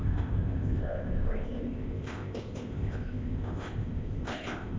Cumberland Pkwy SE, Atlanta, GA, USA - Willys Mexican Grill
The ambience of a Mexican restaurant. Kitchen sounds, people ordering, crinkling of paper bags, etc. The restaurant was less busy than usual due to covid restrictions, and there was only one person dining in.
[Tascam DR-100mkiii & Roland CS-10EM binaural earbuds]
Georgia, United States, 10 January 2021